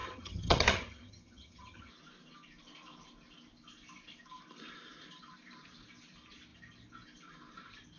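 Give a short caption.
Hands working small parts and tools on a bench.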